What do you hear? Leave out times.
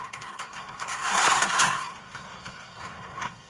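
Willow stakes and a split-willow strip clicking, creaking and rustling as the strip is worked by hand around the stakes of a willow basket.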